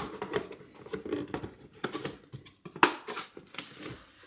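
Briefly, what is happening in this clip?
Packaging handled by hand during an unboxing.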